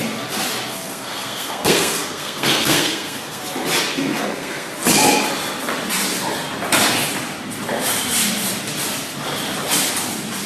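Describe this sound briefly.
Boxing-gloved punches and kicks landing during light sparring.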